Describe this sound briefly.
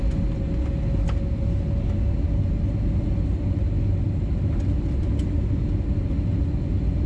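Airbus A320neo cabin noise on the approach: engines and airflow make a steady low rumble with a faint hum.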